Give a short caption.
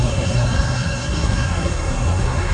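Distant RC model airplane's engine droning steadily in flight.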